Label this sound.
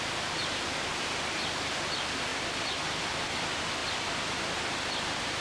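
outdoor ambience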